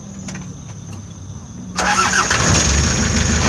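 Insects trill steadily, high-pitched. About one and a half seconds in, a nearby vehicle engine starts abruptly and keeps running, its noise and low rumble drowning the insects.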